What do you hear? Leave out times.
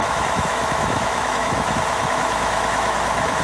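Crane truck's engine running steadily, powering the boom as it lifts the tank.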